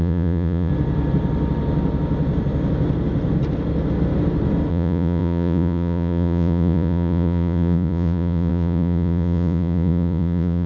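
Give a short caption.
Diesel local train heard from inside the passenger car, running with a loud steady rumble of engine and wheels on rail.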